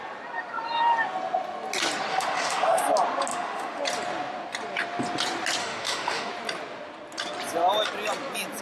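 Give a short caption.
Ice hockey game sound in an arena: a steady murmur of the crowd over skates and play on the ice.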